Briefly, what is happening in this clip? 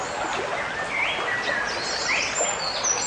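Several birds chirping and singing on and off over a soft, steady background hiss of outdoor ambience.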